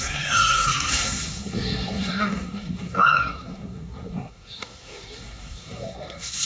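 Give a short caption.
Water poured onto soil and straw mulch around a freshly replanted lavender bush, splashing and trickling in several spells with short pauses between.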